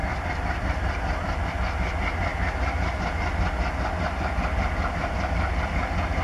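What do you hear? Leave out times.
A pair of ALCO WDM 3A diesel-electric locomotives (16-cylinder ALCO 251 engines) running under power as they approach, growing steadily louder.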